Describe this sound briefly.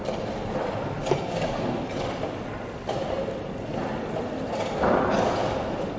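Room noise around a blitz chess game.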